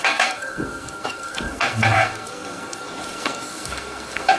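Slotted spatula clinking and scraping against a baking sheet while baked rolls are lifted off and set down on a wire cooling rack: several sharp, irregularly spaced clicks and knocks.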